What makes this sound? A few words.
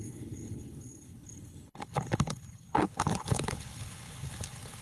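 rain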